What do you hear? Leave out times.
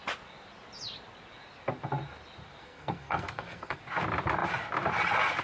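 Steel parts of a welded grinder stand being handled.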